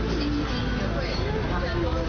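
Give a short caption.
Busy street ambience: steady road-traffic noise mixed with people's voices.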